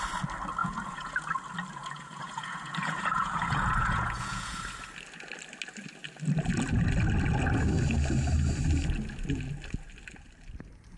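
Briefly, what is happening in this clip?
Scuba diver breathing through a regulator, heard underwater.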